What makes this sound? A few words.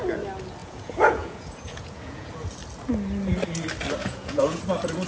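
dog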